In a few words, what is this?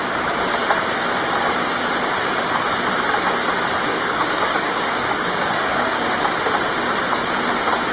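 rain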